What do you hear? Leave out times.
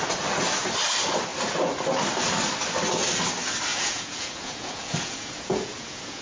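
Cardboard boxes being handled and packing rustled.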